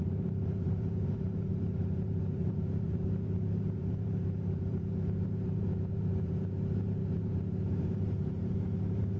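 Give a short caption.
Light aircraft's engine and propeller droning steadily in flight, heard from inside the cabin, a constant mix of low tones and rushing noise.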